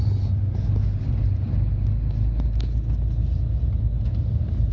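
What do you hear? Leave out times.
Low, steady engine and road rumble heard from inside the cab of a heavy vehicle moving slowly.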